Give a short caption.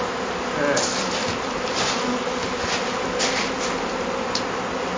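Honey bees buzzing in numbers around open hives, a steady hum: a colony stirred up by the taking of its honey frames.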